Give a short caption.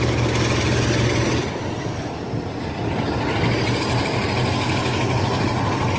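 Heritage diesel locomotive hauling a train of coaches past at close range, its engine running loud and steady under load, with wheel noise from the coaches.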